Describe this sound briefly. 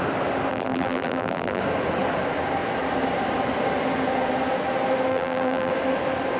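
Boeing 737-800's CFM56-7B turbofan engines at takeoff thrust through the takeoff roll and lift-off.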